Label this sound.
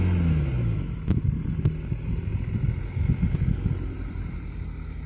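van engine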